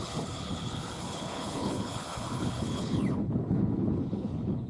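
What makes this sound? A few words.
track saw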